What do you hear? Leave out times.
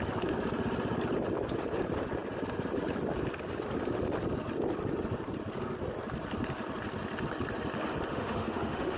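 A vehicle engine running steadily while riding, with wind rushing over the microphone.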